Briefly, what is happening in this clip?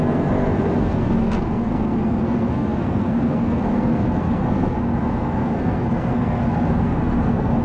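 2014 Jaguar XKR's supercharged 5.0-litre V8 driven hard around a race track, heard from inside the cabin with road and tyre noise. The engine note rises and falls with acceleration and braking.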